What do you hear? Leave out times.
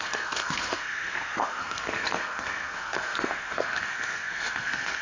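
Oxygen hissing steadily from the supply into a non-rebreather mask's plastic reservoir bag as the bag fills, with scattered light clicks.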